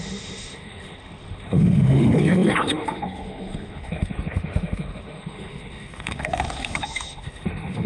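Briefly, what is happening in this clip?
Water sounds heard underwater through a camera housing in spring water.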